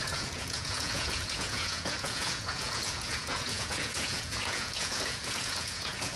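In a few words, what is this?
hail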